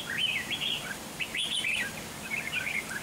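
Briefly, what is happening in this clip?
Red-whiskered bulbuls singing and calling.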